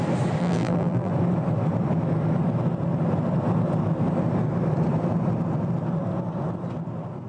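Steady, loud rumble of a jet airliner heard from inside the cabin, with a single click about half a second in; it fades out near the end.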